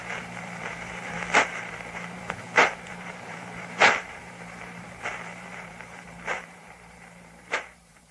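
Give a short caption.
Radio pulsar signal made audible.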